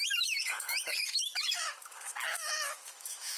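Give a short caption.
Rainbow lorikeet chattering.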